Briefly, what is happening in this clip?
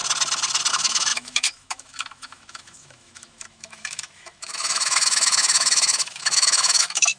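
Small hacksaw sawing into a turned cherry wood handle with quick back-and-forth strokes, in two spells.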